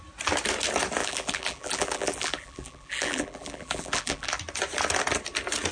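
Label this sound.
cat toy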